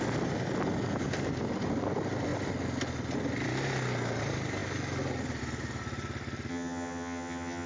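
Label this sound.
ATV engine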